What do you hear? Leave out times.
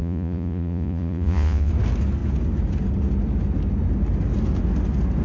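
Airbus A320neo (CFM LEAP-1A engines) cabin noise: a steady rumble of engines and airflow.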